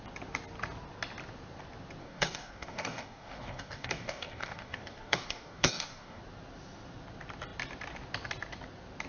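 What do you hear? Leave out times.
Computer keyboard typing in irregular runs of keystrokes with short pauses.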